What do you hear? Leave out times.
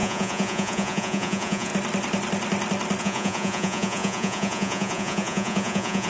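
Automatic brush tufting machine running at speed: a fast, even, rhythmic mechanical clatter as its tufting head drives bristle tufts into brush blocks.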